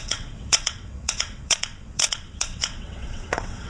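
Nissan Pathfinder automatic transmission shift solenoid clicking as a test probe is tapped on and off its lead to switch power to it: sharp clicks, often in quick pairs, roughly every half second.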